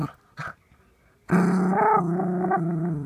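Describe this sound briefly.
Miniature poodle puppy play-growling in four bouts.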